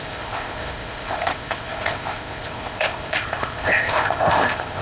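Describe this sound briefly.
Scattered light clicks and short scuffs of hands and a shoe handling a Stihl MS250 chainsaw as it is readied for starting, its engine not yet running.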